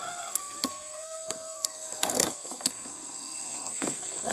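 Insects droning steadily with a high, even tone, with a few scattered clicks and knocks close by.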